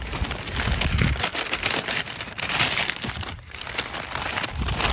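Brown paper bag and paper towel crinkling and crumpling in the hands as the bag's top is gathered closed, a dense run of crackles with a short lull in the middle.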